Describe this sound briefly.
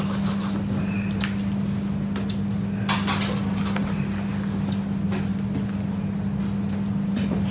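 A steady low hum with scattered light taps and clicks.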